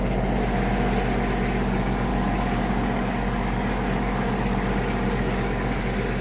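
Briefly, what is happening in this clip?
Wacker Neuson light tower generator's engine running at a steady, constant speed, an even hum that holds its pitch throughout.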